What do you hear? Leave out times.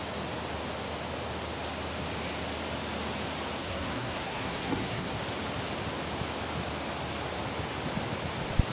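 Steady, even rushing noise throughout, with a few brief light knocks from the camera being handled.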